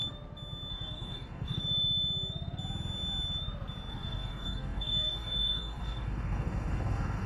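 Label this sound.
indicator buzzer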